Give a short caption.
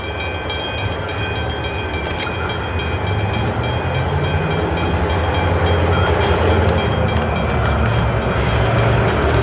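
Heritage passenger train hauled by T-class diesel locomotives approaching, the diesel engines' rumble growing louder as it nears.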